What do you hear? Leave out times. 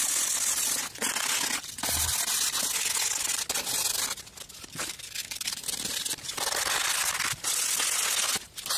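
Fine P320 sandpaper rubbed by hand across the top deck of a four-cylinder engine block, scrubbing the surface clean.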